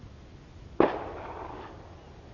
Army Training - Distant Gunfire
Field recording of distant army training gunfire with echo.
Recorded at Hyby Fælled, Fredericia, Denmark - part nature reserve, part army training ground.